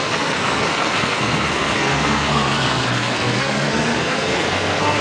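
Tyler Davidson Fountain's jets and spouts splashing into its basin: a steady rush of falling water. A low hum joins about two seconds in.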